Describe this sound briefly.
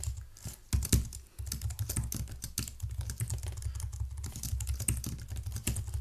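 Typing on a computer keyboard: a fast, irregular run of key clicks.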